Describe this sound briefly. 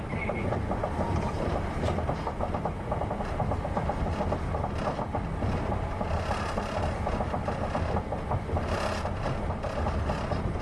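Inside a 200 series New Tram car, a rubber-tyred automated guideway train, running at speed: a steady rumble of tyres and motors, with a few short clacks over the guideway.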